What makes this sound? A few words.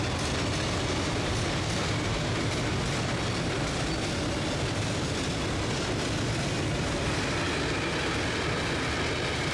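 freight train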